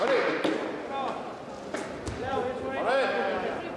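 Voices calling out in a large sports hall, with two louder shouts about a third of a second in and a second near three seconds in. A few sharp knocks or claps fall in between.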